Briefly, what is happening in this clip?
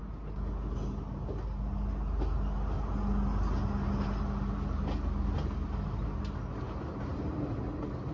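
Diesel passenger train pulling away, heard from the open door of a coach: a steady engine drone and low rumble.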